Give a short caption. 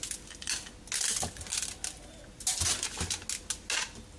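Hands arranging salt-rubbed fish in a container lined with salt.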